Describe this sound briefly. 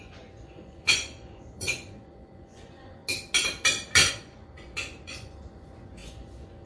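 Spoon and fork clinking against a bowl while eating: two separate clinks.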